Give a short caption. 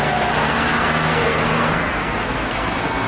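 Road traffic.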